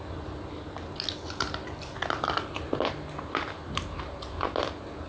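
Crunchy chocolate being bitten and chewed: a run of crisp crunches starting about half a second in, the loudest around two and a half and four and a half seconds in.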